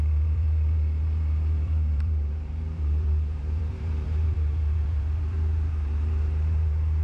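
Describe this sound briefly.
Ferrari F355's 3.5-litre V8 idling steadily.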